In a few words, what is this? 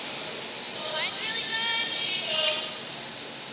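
curler shouts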